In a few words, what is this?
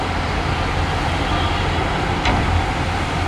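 diesel engine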